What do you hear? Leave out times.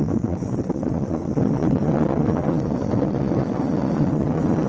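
Wind buffeting the microphone over a steady low hum, with a few faint, short high chirps.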